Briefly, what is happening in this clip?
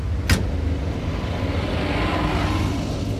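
Street traffic: a steady low rumble of cars.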